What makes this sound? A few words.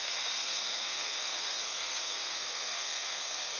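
cicadas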